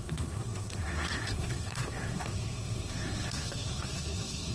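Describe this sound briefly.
Irregular small metallic clicks and taps as snap-ring pliers grip and work the retaining snap ring off the clutch coil of an AC compressor, with a steady low hum underneath.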